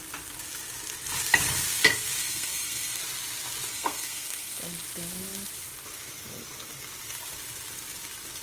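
Ground meat frying in hot oil in an aluminium pot, a steady sizzle while a wooden spatula stirs and scrapes it around. About one and a half seconds in come two sharp knocks of the spatula against the pot, and the sizzle rises for a few seconds before settling back.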